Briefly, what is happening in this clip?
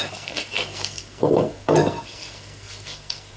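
Cling film crinkling as hands press it down around a glass bowl of rising brioche dough, with several irregular knocks and scrapes of the bowl against the worktop. A faint steady low hum runs underneath.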